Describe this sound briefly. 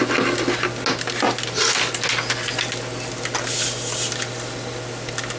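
Handling noise from a smartphone and headphone cable on a wooden tabletop.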